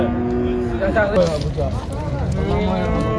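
Calves mooing: about three long, drawn-out calls in a row.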